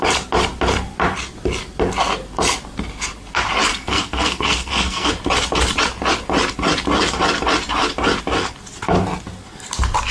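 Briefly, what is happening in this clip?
A utensil stirring and scraping slime mixture around a clear plastic tub, in fast repeated strokes with a couple of short pauses.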